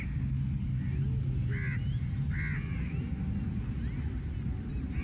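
A crow calling four times in short caws spread over a few seconds, over a steady low rumble.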